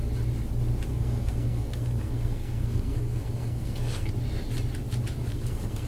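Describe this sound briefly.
A steady low hum runs throughout.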